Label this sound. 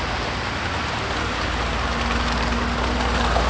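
bus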